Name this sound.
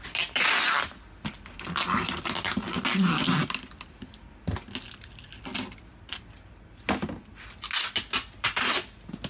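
packing tape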